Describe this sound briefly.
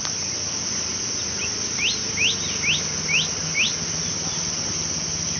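Steady high-pitched insect drone in forest, with a small bird calling over it.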